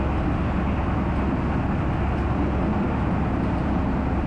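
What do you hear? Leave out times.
Bengawan passenger train running at speed, heard from inside a coach: a steady, loud rumble of wheels on rail and carriage noise.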